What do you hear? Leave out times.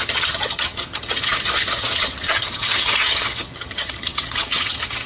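Plastic wrapping crinkling and rustling with small clicks as a new clutch throwout bearing is unwrapped and handled.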